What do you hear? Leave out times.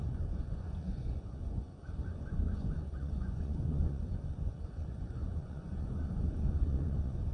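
Wind on the microphone.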